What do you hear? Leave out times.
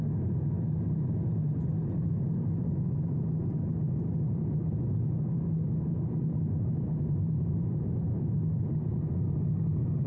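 Steady, even drone of an Airbus A350 cabin at cruise, engine and airflow noise heard from a window seat, heaviest in the low range.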